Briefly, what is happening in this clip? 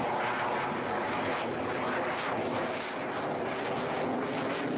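Chengdu J-10 fighter's single AL-31FN turbofan engine, a loud, continuous jet noise with a faint whine in it as the jet manoeuvres overhead, swelling and easing slightly as it turns.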